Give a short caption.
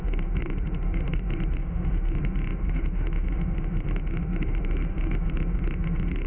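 Steady wind rumble on a handlebar-mounted GoPro's microphone from a road bike riding at speed, loud and unbroken.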